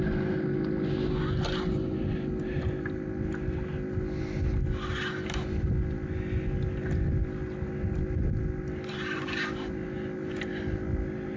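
Spinning reel being cranked to bring in a hooked shark, over wind rumbling on the microphone and a steady low hum. A few light clicks and knocks from handling the rod and reel.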